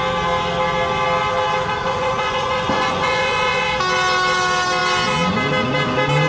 Bd Baudouin, Bruxelles, Belgique - European demonstration of Taxi drivers against Uber
Horns, klaxons.
Tech Note : Sony PCM-M10 internal microphones.
Brussel-Hoofdstad - Bruxelles-Capitale, Région de Bruxelles-Capitale - Brussels Hoofdstedelijk Gewest, België / Belgique / Belgien, 8 September 2022, 12:00